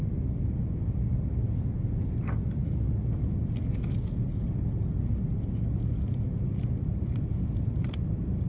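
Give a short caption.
Steady low rumble of cabin noise aboard an Airbus A330-300 airliner in flight: engine and airflow noise heard through the fuselage at a window seat over the wing.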